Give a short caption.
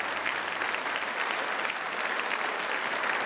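Audience clapping hard.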